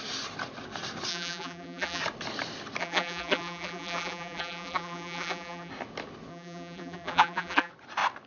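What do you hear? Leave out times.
Thin printed cardboard of a paper-craft bingo drum being handled and fitted together: rustling and scraping of card, with small clicks and taps as a plastic axle and handle are pushed into the cardboard frame.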